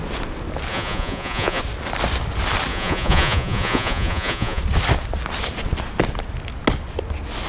Walking in the garden and paths of the Hansen hospital exterior. Uploaded by Josef Sprinzak
Jerusalem, Israel, 21 January 2014